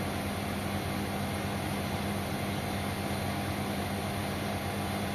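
Bosch Maxx 7 VarioPerfect front-loading washing machine running a cleaning cycle: a steady drone from its drum motor over an even hiss, with no pauses or changes.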